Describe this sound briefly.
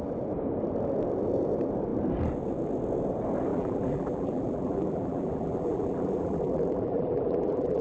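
A river in spate rushing down a chute of rock slabs right beside the camera: a loud, steady rush of floodwater, heaviest in the low and middle range.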